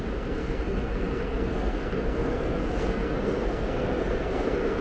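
Seoul subway train running: a steady rumble and rush of noise that grows slightly louder toward the end.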